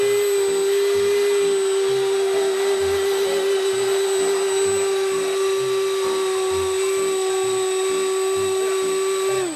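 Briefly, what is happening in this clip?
Electric motors and twin rotors of a radio-controlled V-22 Osprey model running at high throttle in helicopter mode, a loud steady whine, without lifting it off the ground: too little power, which the flyers put down to its 3-cell battery.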